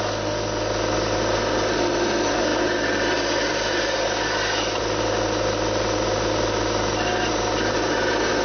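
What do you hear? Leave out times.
Hand scrubbing of a rusty steel sickle blade with an abrasive pad: irregular back-and-forth scraping strokes.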